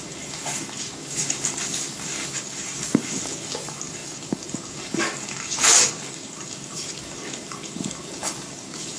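Ferrets moving about among their feeding bowls on a pet pad: faint scattered scuffs and clicks of paws and claws, a sharp knock about two and a half seconds in, and one short, loud hissy burst about five and a half seconds in.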